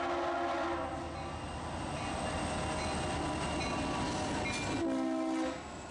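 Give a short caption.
EMD SD40-2 diesel locomotive approaching, its engine and train noise growing steadily louder.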